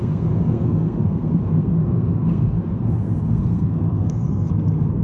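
Steady rumble of a car's engine and tyres heard from inside the cabin while driving at speed.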